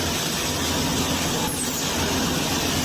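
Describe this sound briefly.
Horizontal band sawmill running and cutting through a large log.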